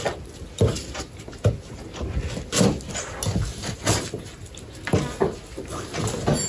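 Knife scraping the spines off prickly pear fruit: irregular short scrapes and clicks, a second or so apart.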